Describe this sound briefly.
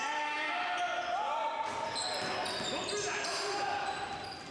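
Basketball game on a gym's hardwood court: many short sneaker squeaks, the ball bouncing and players' voices calling out, echoing in the hall.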